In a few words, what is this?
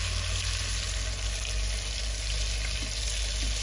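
deep frying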